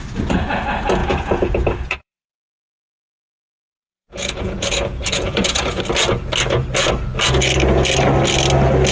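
Hand ratchet wrench clicking in quick repeated strokes, about three to four a second, as the steering damper's mounting nut is screwed tight. The clicking breaks off for about two seconds of silence partway through, and a steady low hum joins in the last two seconds.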